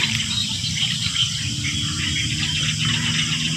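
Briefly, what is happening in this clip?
Bare feet splashing and sloshing through shallow water and wet grass.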